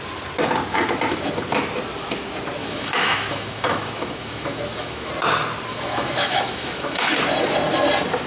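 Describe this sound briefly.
Plastic air intake ducts and their clamps being worked loose and pulled off an engine with a hand tool.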